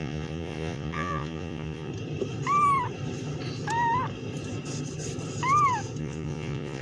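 Very young kittens mewing: four short, high-pitched mews, each rising then falling in pitch, spaced a second or two apart, the first one faint.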